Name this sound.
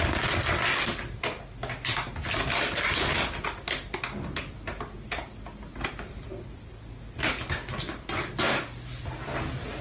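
clicks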